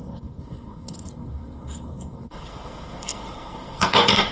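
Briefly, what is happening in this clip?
Light metallic clicks and taps from a steel watch mainspring and a brass mainspring winder being handled.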